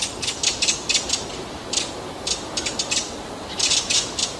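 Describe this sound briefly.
Redwing's harsh rattling alarm call.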